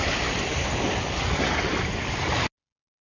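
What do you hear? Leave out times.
Small waves washing on a sandy shore.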